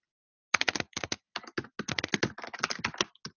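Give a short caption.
Rapid typing on a computer keyboard.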